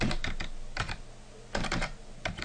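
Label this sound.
keyboard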